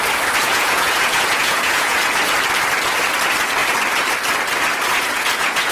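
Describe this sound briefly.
Audience applauding.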